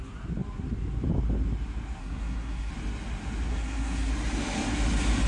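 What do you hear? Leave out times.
A locomotive running light through a station on the through track, its engine and wheels rumbling as it approaches and passes close by.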